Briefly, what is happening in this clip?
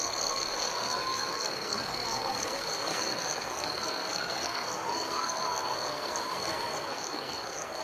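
Steady high-pitched chorus of calling animals: a continuous shrill tone with a fast pulsing trill just above it, over an even background hiss.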